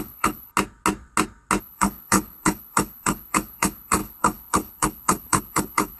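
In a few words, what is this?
hammer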